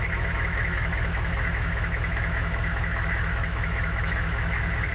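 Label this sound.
diesel engine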